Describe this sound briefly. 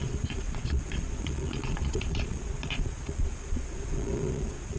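Irregular small clicks and knocks from a diver's hands handling an underwater GoPro rig, heard through the camera's waterproof housing, over a low underwater rumble.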